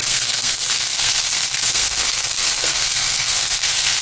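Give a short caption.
Cooked rice being stirred in a hot metal pan of tempering with a metal spatula: a steady frying sizzle, broken by irregular sharp scrapes and clinks of the spatula against the pan.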